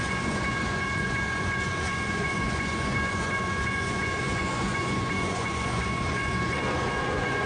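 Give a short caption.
Coal train hopper cars rolling steadily past on the rails, a continuous rumble with wheel clatter, over a steady high ringing of several tones.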